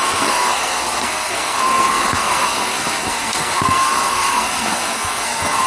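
Sony SL-5000 Betamax VCR's capstan motor pulsing. A faint tone swells and fades about every two seconds over a low mechanical hiss, with a few light ticks. The capstan servo is not locking in, so the motor keeps hunting.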